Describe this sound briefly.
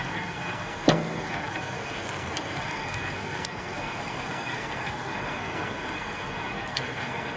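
Marinated zucchini slices sizzling on a hot grill, a steady hiss.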